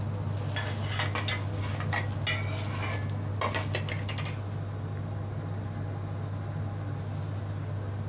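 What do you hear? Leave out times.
Metal utensil scraping and clinking against a tawa and a plate as a crisp pancake is folded and served.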